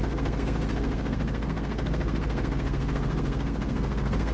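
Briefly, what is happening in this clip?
Helicopter in flight heard from inside the cabin: a steady engine and rotor drone.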